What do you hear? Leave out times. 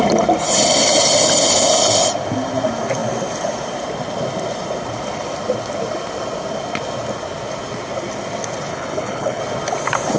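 Scuba diver breathing through a regulator underwater.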